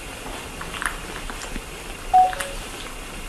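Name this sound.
animal squeak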